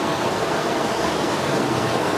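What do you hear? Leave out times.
Steady rush of running tap water splashing onto a fish and a cutting board.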